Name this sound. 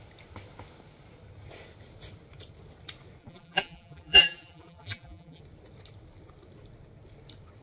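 spoon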